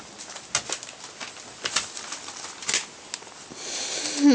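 Scattered light clicks and taps, then a louder rustle of newspaper near the end as a puppy moves about a wire crate and over a newspaper-covered floor. A short wavering voice comes in at the very end.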